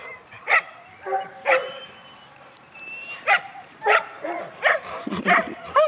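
Dogs barking in play: short, high barks and yips about once a second, with a faint high whine near the middle.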